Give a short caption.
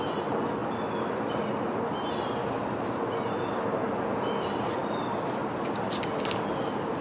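Steady outdoor background hiss with small birds chirping here and there throughout, and a faint steady hum underneath.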